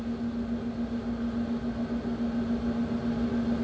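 A steady, even hum in a room, one low droning tone with a fainter higher one above it, over a faint background hiss.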